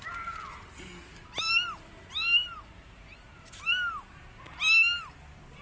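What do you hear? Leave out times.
Kittens meowing loudly.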